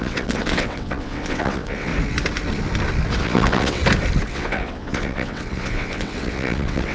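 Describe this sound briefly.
Full-suspension mountain bike (Giant Trance X 29) descending a dirt trail.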